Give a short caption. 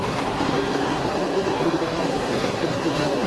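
Empty railroad tank cars of a freight train rolling past: steady, unbroken noise of steel wheels running on the rails.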